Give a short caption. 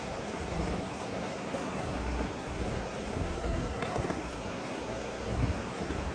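Steady hiss of outdoor background noise, with a few faint clicks as hands rub a salted fish in a plastic basin.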